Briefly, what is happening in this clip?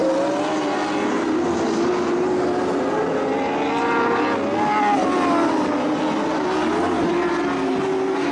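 Several Lightning Sprint cars (small winged dirt-track sprint cars) racing in a pack around a dirt oval. Their engines rise and fall in pitch over and over as they accelerate down the straights and lift for the turns, a continuous, loud overlapping engine note.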